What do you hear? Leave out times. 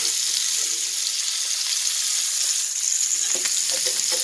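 Masala-coated sardines frying in a little coconut oil in a cast-iron tawa: a steady high sizzle with scattered small crackles and pops.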